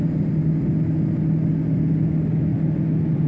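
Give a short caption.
Airliner cabin noise from a Rolls-Royce turbofan engine just outside the window: a loud, steady jet drone with a low hum held at one pitch throughout.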